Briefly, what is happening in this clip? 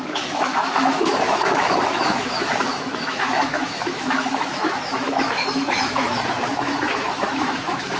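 Dogs wading and splashing through shallow muddy rainwater.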